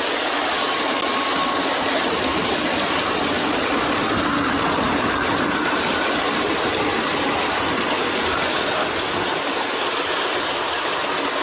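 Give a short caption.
Hornby OO gauge class 370 APT model train running round sectional track laid on a bare wooden floor: a steady rolling whir of its wheels and motor.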